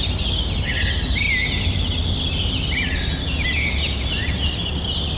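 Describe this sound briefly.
A chorus of small birds chirping and twittering, many short overlapping calls, over a steady low hum.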